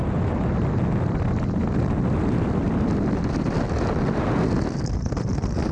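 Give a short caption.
Freefall wind rushing over a helmet-mounted camera's microphone, loud and steady.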